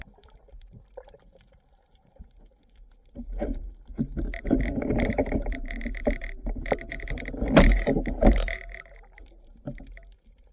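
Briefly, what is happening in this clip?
Underwater recording of a wooden speargun being handled and reloaded, its rubber bands pulled back: scattered knocks and clicks.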